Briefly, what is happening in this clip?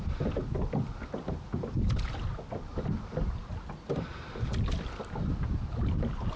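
Oars of a small plastic rowing boat working through the water: irregular splashes and low knocks from the oars and hull, with wind rumbling on the microphone.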